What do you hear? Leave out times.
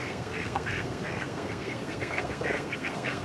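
Whistling ducks calling.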